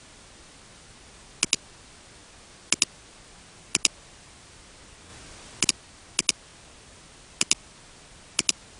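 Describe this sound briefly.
Computer mouse clicking about fifteen times at uneven intervals, each click a quick double tick, over an otherwise silent background.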